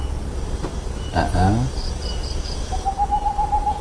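Night-time outdoor ambience: insects chirping over a low steady hum, with a short trilled call of a night animal, about eight quick pulses, about three seconds in. A brief low voice is heard in the middle.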